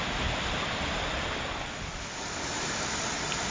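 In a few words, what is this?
river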